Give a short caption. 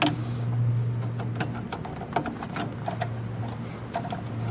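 A flathead screwdriver working the load-terminal screw of a Pushmatic replacement breaker while the conductor is reconnected: small metal clicks and scrapes.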